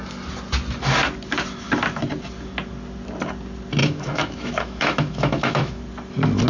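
Scattered small clicks and taps of multimeter test probes and a small dryer thermal fuse being handled on a tabletop while the fuse is checked for resistance.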